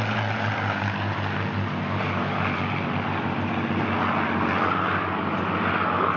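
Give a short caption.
P-51 Mustang and P-40 Kittyhawk flying past in formation, their liquid-cooled V-12 piston engines running.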